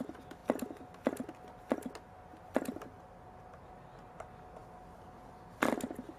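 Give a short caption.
New RO-JETT .51 two-stroke glow engine with a 10x6 propeller being hand-flipped: a string of sharp flips and pops.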